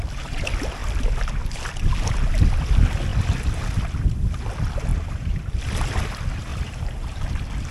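Wind buffeting the microphone, a gusty low rumble that peaks about two and a half seconds in, with small waves lapping at the shoreline underneath.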